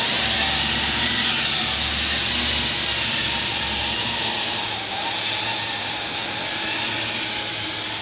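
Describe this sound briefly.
FPV quadcopter on eight-bladed 3D-printed propeller hubs with DalProp Fold 2 F7 folding blades, hovering at about half throttle: a steady whirring hiss with a faint whine, slowly fading as it moves farther off. The props are running with some vibration, by the pilot's account.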